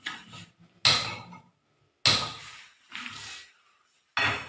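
Several separate sharp knocks and clunks of a frying pan and metal utensil against a gas stove while a burner is being lit, each dying away quickly.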